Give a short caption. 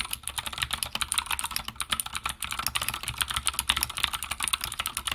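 Continuous fast typing on a Keychron K14 mechanical keyboard with clicky Gateron Blue switches: a dense stream of sharp key clicks.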